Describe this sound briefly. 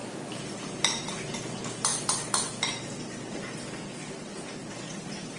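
Tilapia frying in hot oil in a wok, a steady sizzle.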